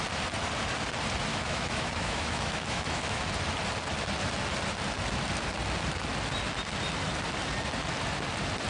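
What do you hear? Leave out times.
Rain falling steadily: an even hiss with scattered small ticks of drops, over a low rumble.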